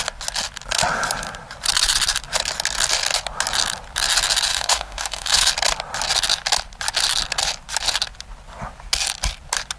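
Steel BBs rattling and clicking in irregular bursts as they are loaded by hand into the Barra 400e BB rifle's magazine.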